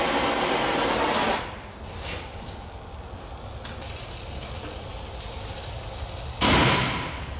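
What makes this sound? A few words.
torch, hammer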